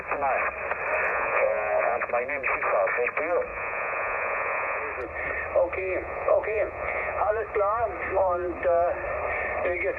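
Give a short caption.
A distant amateur station's voice received in single-sideband on a Yaesu FT-817 shortwave transceiver: thin, band-limited talk over steady band noise, hard to make out.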